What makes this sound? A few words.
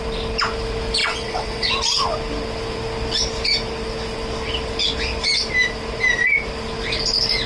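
parrot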